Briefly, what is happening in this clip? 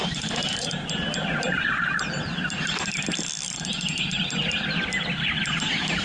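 Several birds chirping and calling in quick, overlapping short notes.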